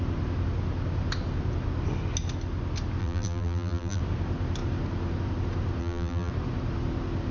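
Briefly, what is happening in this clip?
A steady low mechanical hum.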